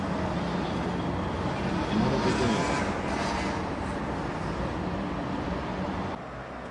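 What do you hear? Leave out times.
Steady background rumble of road traffic with a low hum.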